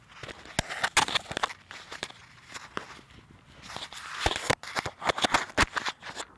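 Handling noise from a phone: fingers rubbing and knocking on the casing over the microphone, an irregular run of crackles, scrapes and clicks that dies down near the end.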